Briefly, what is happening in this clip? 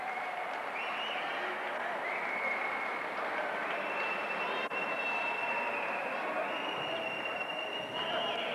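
Basketball crowd in an indoor arena: a dense, continuous din of many voices.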